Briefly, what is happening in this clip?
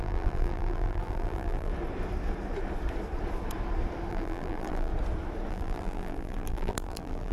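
Electric mountain bike on the move.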